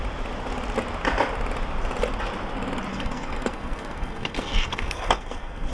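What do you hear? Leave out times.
Skateboard rolling on concrete: a steady rumble of the wheels, broken by a few sharp clacks of the board and trucks.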